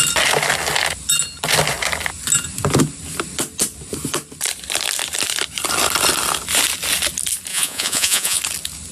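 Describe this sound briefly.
Plastic packaging crinkling and rustling, with a dense run of small clicks and clinks as dry hamster treats (freeze-dried cubes and little hard balls) are handled in plastic boxes and dropped into a glass cup.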